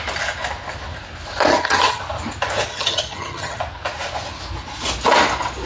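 A few soft clicks and rustles, in two short clusters about one and a half seconds in and about five seconds in, from a new double wall switch being handled and taken out of its packaging.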